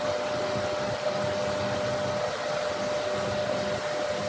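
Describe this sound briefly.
Steady hiss with a constant high-pitched whine running under it, like a small fan or electrical equipment.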